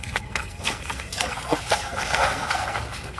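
Wet mud and shallow water squelching and splashing under feet and a prodding stick: a run of short wet clicks, with a louder sloshing stretch around the middle.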